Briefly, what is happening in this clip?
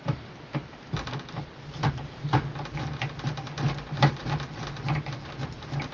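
Small screw being driven by hand with a screwdriver into an oscilloscope's chassis: irregular light clicks and scrapes of the tool and screw, over a low steady hum.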